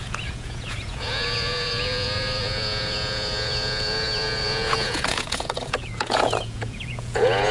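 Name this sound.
toy truck motor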